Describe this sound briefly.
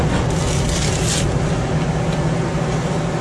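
Steady low hum of running machinery, with a few faint brief clicks over it.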